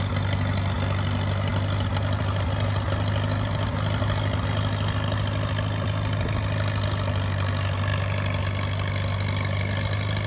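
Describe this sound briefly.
Antique Case tractor engine running steadily under load as it pulls and drives a one-row corn picker picking ear corn, with the picker's machinery clattering along.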